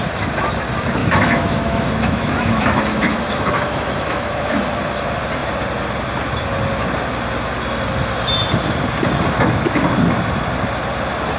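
An engine running steadily, with a few short knocks.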